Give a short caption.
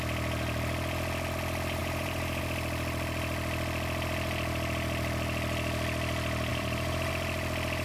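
John Deere 430 lawn tractor's three-cylinder diesel engine idling steadily.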